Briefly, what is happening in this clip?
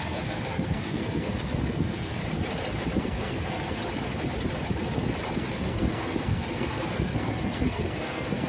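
Jeep Grand Cherokee engine idling steadily as it warms up toward thermostat opening.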